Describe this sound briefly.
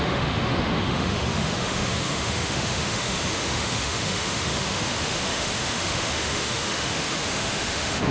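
Waterfall pouring over rock ledges into a pool: a steady rush of falling water.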